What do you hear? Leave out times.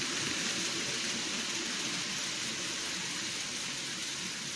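N-gauge model trains running on the layout.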